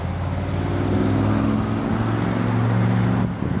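An Edsel's engine running as the car drives away, swelling in level for about three seconds, then dropping away suddenly near the end.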